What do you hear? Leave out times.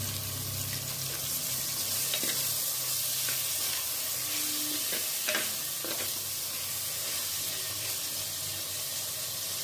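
Shallots, green chillies and tomatoes sizzling steadily in hot oil in an earthenware pot as they are sautéed, with a few clinks and scrapes of a steel spoon against the pot as it stirs.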